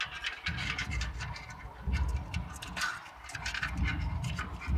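Irregular clicking and scratching of live crabs' shells and legs against one another and the basin as they crawl in a shallow metal basin of water, over an uneven low rumble.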